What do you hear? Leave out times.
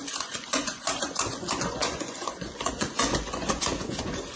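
Wire whisk beating a thick batter in a glass bowl.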